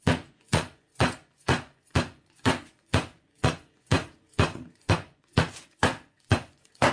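A rolling pin pounding a chicken breast flat inside a plastic zip-top bag, in a steady rhythm of about two blows a second, some fifteen strikes in all.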